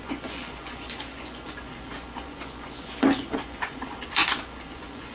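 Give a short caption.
Close-up eating sounds of ramen noodles being eaten with chopsticks: scattered small clicks and wet mouth noises.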